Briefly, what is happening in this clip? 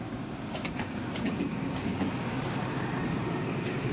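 Diesel locomotive passing close by.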